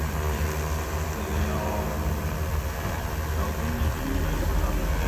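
X1400 industrial multirotor drone hovering, its rotors giving a steady hum that grows slightly louder near the end.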